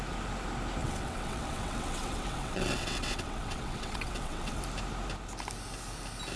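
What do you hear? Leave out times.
Steady engine drone of heavy machinery on a building site.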